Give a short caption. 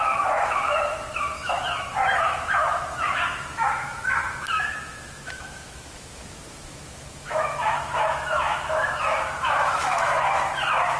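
A pack of beagles baying on a rabbit's trail, many voices overlapping in a continuous chorus.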